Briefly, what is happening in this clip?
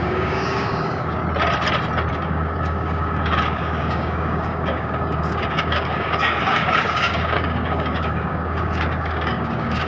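Kubota mini excavator's diesel engine running steadily under load, with a constant high whine over the low engine hum, as its bucket works through crushed coral rock, giving scattered scrapes, clicks and crunches.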